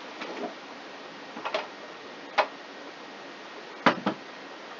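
Plastic anatomical animal model being picked up and handled on a tabletop: a scatter of light clicks and taps, with a sharp knock about halfway and a quick double knock about three-quarters through.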